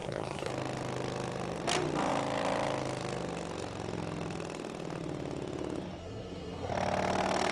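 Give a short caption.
2017 Harley-Davidson Road Glide Special's Milwaukee-Eight V-twin engine under way, its pitch falling and changing as the bike slows, with a few sharp loud bursts.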